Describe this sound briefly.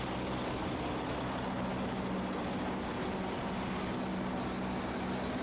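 Diesel semi-truck engines idling with a steady low drone.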